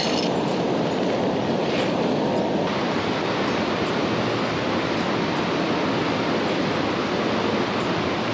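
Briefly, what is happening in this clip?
Fast river rapids rushing steadily.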